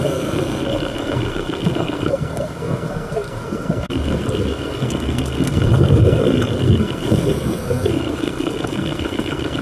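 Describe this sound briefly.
Underwater sound through a camera housing: a scuba diver's regulator breathing.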